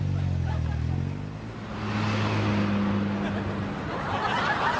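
Road traffic: car engines running and passing by with a low, steady hum. A wider wash of background noise comes in during the second half.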